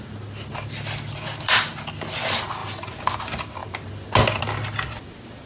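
Plastic clicks and rattles as the lid of a Rollo thermal label printer is unlatched and swung open, with two sharp loud clicks about two and a half seconds apart.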